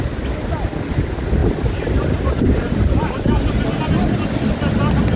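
Wind buffeting a phone microphone, an uneven low rumble, with faint distant voices of players calling on the pitch.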